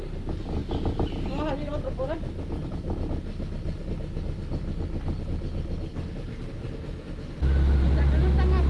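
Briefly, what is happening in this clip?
Boat's outboard motor.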